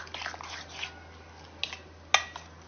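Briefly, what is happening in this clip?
A spoon stirring mashed eggplant bharta in a pan: irregular light clinks and taps of the spoon against the pan.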